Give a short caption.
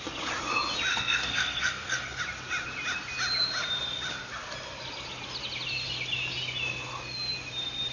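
Wild turkey gobbler gobbling several times over a dawn chorus of songbirds.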